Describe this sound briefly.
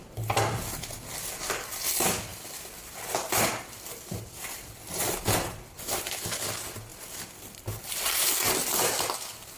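Plastic bubble wrap being cut with scissors and pulled off a boxed package.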